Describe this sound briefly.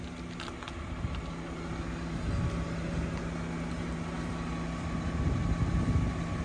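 Mack LEU garbage truck's diesel engine running.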